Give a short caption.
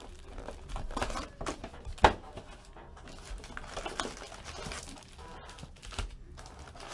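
Plastic shrink wrap and wrapped trading-card packs crinkling and tearing as a card box is unwrapped and its packs handled, in irregular bursts with a few sharp knocks.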